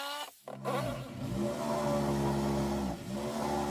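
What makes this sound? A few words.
power tools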